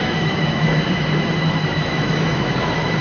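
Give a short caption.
Subway train pulling into the station behind platform screen doors: a loud, steady rumble of wheels and running gear, with thin high tones held over it.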